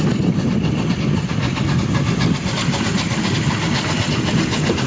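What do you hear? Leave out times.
Bulleid Battle of Britain class three-cylinder 4-6-2 steam locomotive 34070 Manston running past under steam with its train of coaches, loud and steady.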